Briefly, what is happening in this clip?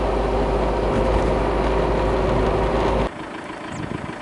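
A car driving on a wet road, heard from inside, with a steady engine and road hum.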